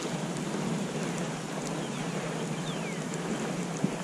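Steady rushing noise of wind on the microphone beside an open pond. Two short falling whistles come about two and three seconds in.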